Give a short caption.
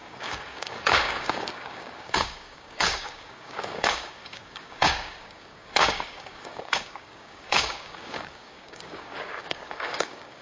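Homemade billhook chopping branches off a small felled conifer.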